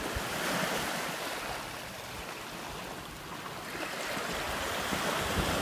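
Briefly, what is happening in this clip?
Small ocean waves breaking and washing up a pebble beach.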